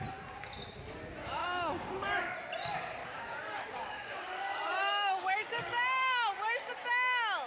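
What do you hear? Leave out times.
Basketball being dribbled and bouncing on a hardwood gym floor during play, amid the voices of spectators and players in a large, echoing gym.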